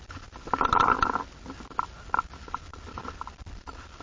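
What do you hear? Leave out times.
Handling noise on a camera mounted on a paintball marker.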